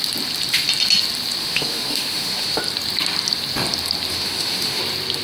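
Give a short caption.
Battered thick-cut Anno sweet potato slices deep-frying in oil at about 170 °C.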